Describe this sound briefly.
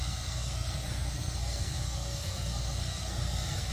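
Toyota 105 Series LandCruiser crawling slowly over a rutted dirt track in low range, its engine a low rumble that grows steadily louder as it approaches.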